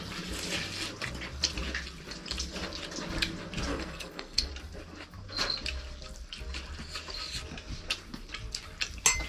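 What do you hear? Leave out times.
Eating by hand from a metal plate: fingers mixing and scooping rice and curry with wet squelches, small clinks and scrapes against the plate, and chewing.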